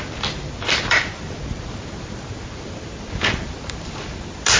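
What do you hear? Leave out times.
Irregular sharp snaps and clicks of a deflated rubber balloon as a cat bites and tugs at it, about ten in all.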